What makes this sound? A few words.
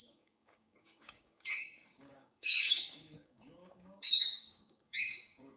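parrot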